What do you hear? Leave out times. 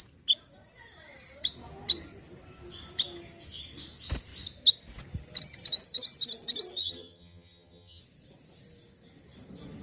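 Mantenan gunung songbird calling.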